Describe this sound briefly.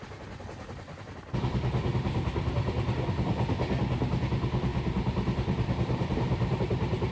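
Express train under way behind twin EMD diesel locomotives.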